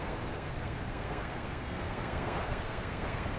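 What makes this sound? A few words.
wind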